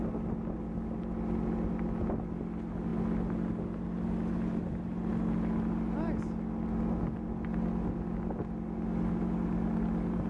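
Tow boat's motor running steadily at towing speed, a constant drone, with the wake water rushing behind the boat.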